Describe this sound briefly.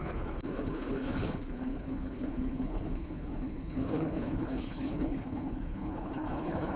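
1/10-scale RC rock crawler's small electric motor and gear drive running steadily under load as it crawls over rocks.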